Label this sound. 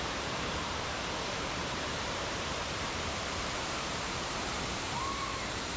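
wave machine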